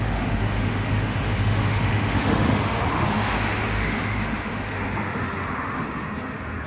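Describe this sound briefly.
Road traffic: a car passing on the street.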